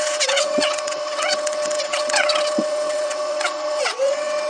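Electric chainsaw-chain grinder running with a steady motor whine while its wheel grinds the cutters of a steel chain one after another: several short grinding rasps with a falling ring. Near the end the motor's pitch sags briefly as the wheel bites harder.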